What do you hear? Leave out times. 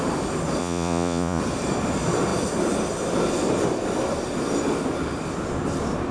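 Metro train heard from inside the car.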